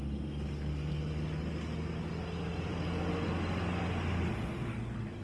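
A steady, low motor-like hum with a rushing noise over it, easing off about three-quarters of the way through.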